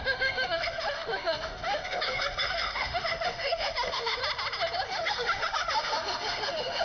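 A crowd laughing, many voices overlapping.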